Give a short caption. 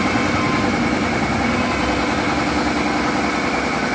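An air compressor running steadily with a steady hum, along with the hiss of a gravity-feed spray gun spraying primer and filler coat onto a motorcycle fuel tank.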